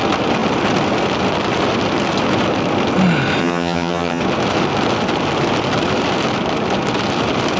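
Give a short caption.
Heavy thunderstorm rain.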